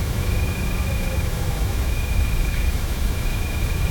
Sound effects > Animals
250910 22h42 Gergueil D104 - Brame
Subject : Stag bellowing in Gergueil. Sennheiser MKE600 with stock windcover. P48, no filter. A manfroto monopod was used. Weather : Processing : Trimmed and normalised in Audacity. Notes : Electric poles were close. So there's a slight buzz :/ Other spots we tried didn't have much activity or too much wind.
Bourgogne-Franche-Comte, Hypercardioid, Tascam, countryside, bellow, Sennheiser, Single-mic-mono, France, FR-AV2, 21410, brame, stag, deer, Gergueil, Shotgun-microphone, Shotgun-mic, Cote-dOr, rural, Bourgogne, MKE-600, roar, country-side, bellowing, MKE600